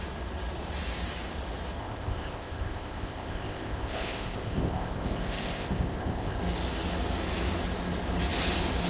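Norfolk Southern freight train approaching behind three diesel-electric locomotives: a steady low engine drone that grows louder as it nears, with several brief high-pitched bursts over it.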